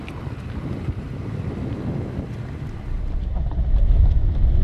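Wind buffeting the microphone outdoors: a steady rushing hiss that swells into a strong low rumble about three seconds in.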